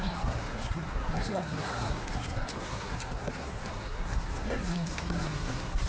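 Footsteps of several walkers on a stony dirt trail, with scattered clicks of shoes on rock and loose stones. Wind buffets the microphone and a voice speaks briefly.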